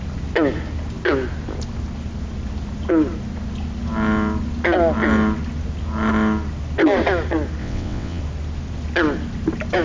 Cornwall, VT, USA - Frog pond
Late evening bullfrogs around a large landscaped pond.